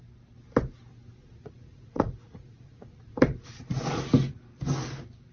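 A few sharp, soft taps from punch-needling fabric stretched on a frame, spaced more than a second apart. Then two brief rustles of the cloth being handled, about two-thirds of the way in.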